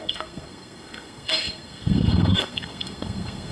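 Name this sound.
spoon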